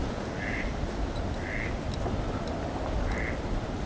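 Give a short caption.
Waterside birds calling.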